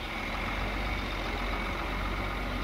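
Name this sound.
reversing alarm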